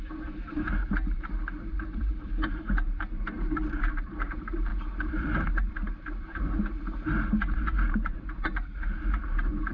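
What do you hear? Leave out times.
Water rushing and splashing along the hull of a Vaucluse Junior sailing dinghy under way, with wind buffeting the microphone as a steady low rumble.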